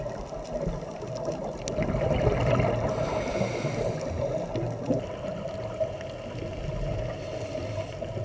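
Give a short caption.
Scuba diver breathing through a regulator underwater.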